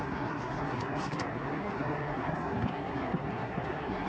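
Steady rushing roar of Niagara's American Falls, with a low, uneven rumble beneath it.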